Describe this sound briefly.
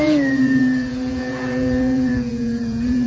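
The brushless electric motor and propeller of an E-Flite Carbon-Z Cessna 150T RC plane in flight overhead, a steady buzzing whine.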